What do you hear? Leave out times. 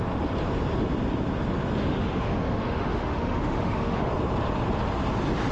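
Steady road and wind noise of a car being driven.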